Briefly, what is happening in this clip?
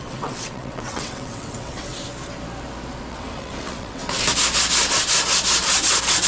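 Pizza-making work over a steady low hum of kitchen equipment.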